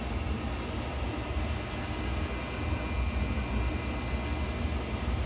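Syil X7 CNC mill's table being jogged along its axis, the axis drive running as a steady low rumble with a faint hiss over it.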